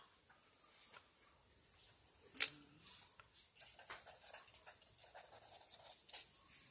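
Pen writing on paper: faint, irregular scratching strokes as a word is handwritten, with a sharp click a little under two and a half seconds in and a smaller one near the end.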